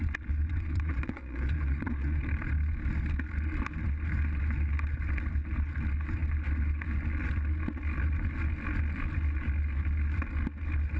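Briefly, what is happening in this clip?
Loud, steady riding noise from a fat bike on a dirt trail: a low rumble of wind and the fat tyre rolling over packed dirt, picked up through a handlebar-mounted camera.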